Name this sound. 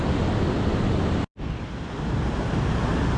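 river rapids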